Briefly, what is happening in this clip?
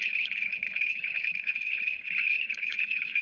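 Dense chorus of calling frogs and insects: a steady, rapidly pulsing high trill, with a few faint clicks.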